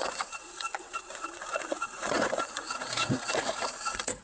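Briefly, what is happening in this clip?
Leaves rustling and leafy stems snapping as wild greens are picked by hand in thick undergrowth: irregular crackles and sharp snaps.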